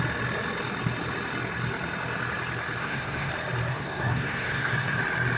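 Volkswagen 2.0 TSI turbocharged direct-injection four-cylinder engine idling fast at about 1200 rpm after a cold start, with a cold-start misfire that is starting to clear up. The misfire is suspected to come from carbon build-up on the intake valves.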